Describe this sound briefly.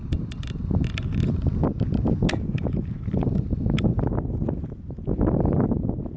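Wind buffeting the camera's microphone in uneven gusts, with scattered small clicks and knocks.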